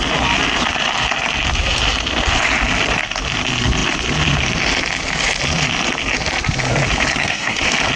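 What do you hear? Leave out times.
Ninebot One E+ electric unicycle's tyre rolling over a gravel dirt path, with wind rushing over the action camera's microphone: a steady rushing noise with a low rumble and constant small crunches.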